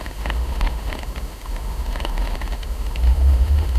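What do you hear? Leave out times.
Wind rumbling on an action camera's microphone during a downhill ski run, with skis scraping over snow and many small, irregular clicks.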